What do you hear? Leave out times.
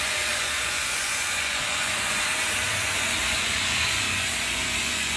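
Corded angle grinder running steadily with its disc worked against a wooden frame, a constant motor whine over the rasp of the wood.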